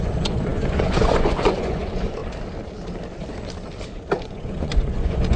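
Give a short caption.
Mountain bike rolling down a dirt trail.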